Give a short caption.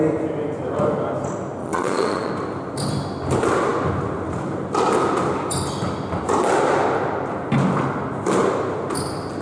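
Squash rally in a boasting drill.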